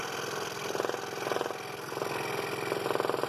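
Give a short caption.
Scroll saw running at high speed, its blade cutting a tight internal curve in half-inch walnut.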